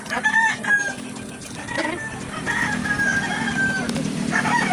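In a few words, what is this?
chicken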